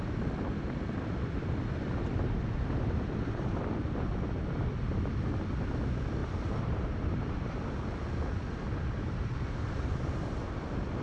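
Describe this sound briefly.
Vehicle driving along a gravel road: a steady low rumble of tyres on gravel and running gear, with wind buffeting the microphone.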